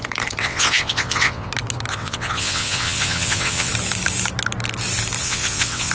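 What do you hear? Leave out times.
Rust-Oleum Matte Clear Enamel aerosol can.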